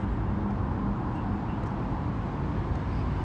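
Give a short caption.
Steady road traffic noise: cars driving past on a street.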